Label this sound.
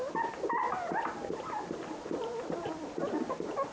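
dog and puppies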